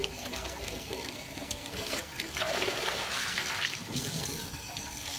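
Soapy water poured out of a ceramic crock pot insert into the sink, splashing; the pour is loudest about three seconds in.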